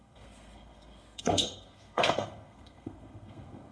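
Two sharp knocks about two-thirds of a second apart, each with a short ringing tail.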